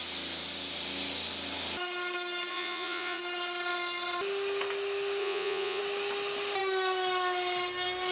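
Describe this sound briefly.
Table saw running while cutting OSB panels to length, a steady machine noise with a low hum.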